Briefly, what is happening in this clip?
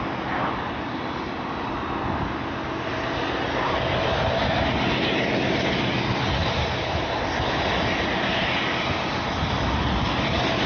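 Class 56 diesel locomotive with its Ruston-Paxman V16 engine, running under power as it hauls a train of box wagons. The steady engine sound grows louder as the train draws nearer.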